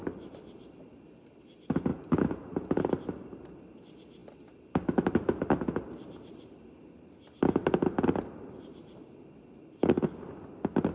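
Aerial fireworks going off: five clusters of rapid crackling bangs about two and a half seconds apart, each trailing off in a rumble.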